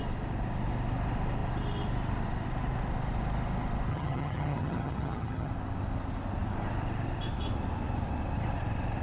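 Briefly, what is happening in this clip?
Bajaj Avenger 220's single-cylinder engine running steadily while riding in traffic, mixed with the rush of road noise and passing vehicles.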